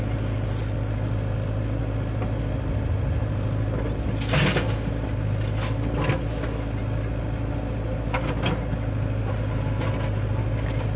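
JCB 3DX backhoe loader's diesel engine running steadily under load while the backhoe arm digs and swings, with a brief rush of soil dumped from the bucket into a tractor trolley about four and a half seconds in and a few smaller knocks later.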